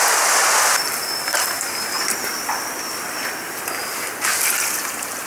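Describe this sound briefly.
A soapy wash mitt rubbing over wet car paint.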